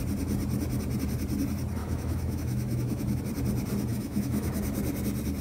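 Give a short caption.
Black colored pencil shading on thick paper.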